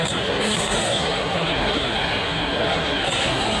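Serrated pocket-knife blade drawn through a handheld sharpener's honing rods, the steel chattering over the teeth in short scraping strokes about half a second in and again near the end. Steady background noise of a crowded hall runs underneath.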